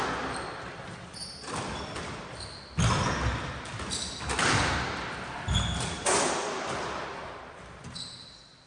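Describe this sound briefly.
Squash rally.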